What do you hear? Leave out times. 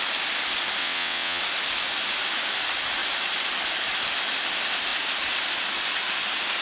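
Small waterfall cascading down a steep rock face: a steady, unbroken rush of water, mostly hiss with little low rumble.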